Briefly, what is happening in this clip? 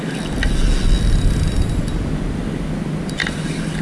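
Ryobi spinning reel under load from a hooked fish, giving a few scattered sharp clicks.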